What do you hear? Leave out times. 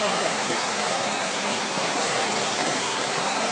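Ocean surf breaking on a sandy beach: a steady wash of waves that swells and eases gently in loudness.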